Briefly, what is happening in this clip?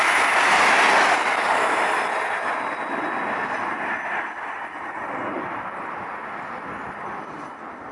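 Amtrak passenger train of Amfleet coaches passing at speed.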